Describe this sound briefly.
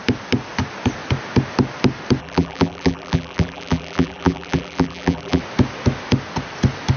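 Stone pestle pounding coarse salt in a stone mortar.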